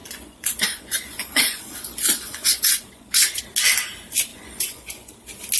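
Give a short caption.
King crab leg shell being cut with kitchen scissors and cracked apart by hand.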